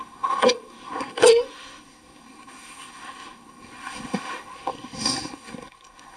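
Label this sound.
fishing gear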